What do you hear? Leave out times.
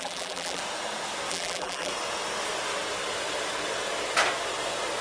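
Steady rushing noise that grows slowly louder.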